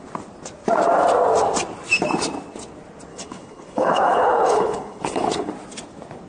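Tennis rally on a hard court: crisp racket strikes on the ball, roughly every second and a half, alternating between players. The strikes about a second in and about four seconds in are each followed by a woman player's loud, drawn-out shrieking grunt lasting about a second. Quieter strikes from the far side come between them.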